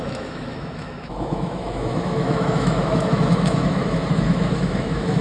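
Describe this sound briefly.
Keisei Line electric trains running past at close range: a steady rumble of wheels on rail with scattered sharp cracks.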